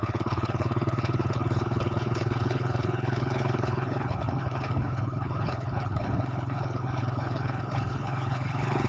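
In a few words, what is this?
engine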